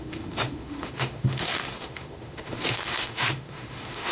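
Foam-bead slime (floam) being squeezed and kneaded by hand, the beads crunching and crackling in irregular bursts.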